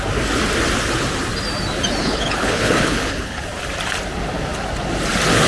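Small waves of the Baltic Sea washing onto a sandy beach, the surf swelling and fading, loudest near the end.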